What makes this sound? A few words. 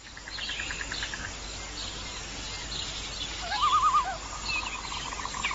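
birds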